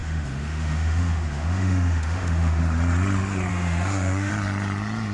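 Off-road 4x4's engine running hard under load as it climbs a steep rocky slope, its pitch wavering up and down with the throttle.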